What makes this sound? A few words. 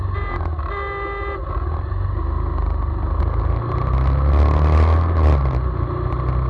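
motorcycle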